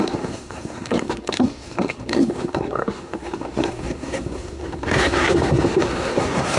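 Toy box packaging being handled: scattered taps and clicks, then a couple of seconds of rustling and crinkling near the end.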